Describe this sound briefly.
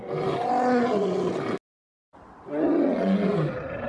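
Lion roaring and grunting.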